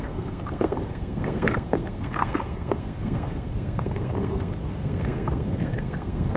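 Choppy water sloshing and lapping around a wading angler, with many small irregular splashes over a steady low wind rumble on the microphone.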